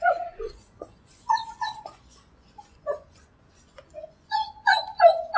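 A dog whimpering: short, high whines, some dipping in pitch, in scattered groups, with a quick run of about five near the end.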